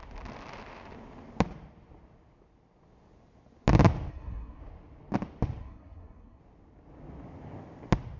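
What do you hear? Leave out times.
Aerial firework shells bursting in a night display: seven sharp bangs.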